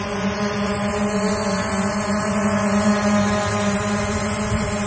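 SJRC F11 quadcopter's brushless motors and propellers humming steadily as the drone hovers low.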